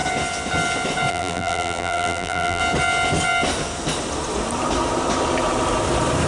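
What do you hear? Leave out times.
A Kintetsu electric train running past, its wheels clattering over the rail joints, with steady high ringing tones above the rumble.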